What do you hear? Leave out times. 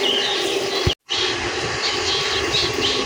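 Small birds chirping many times in quick short notes over a faint, steady outdoor background hum.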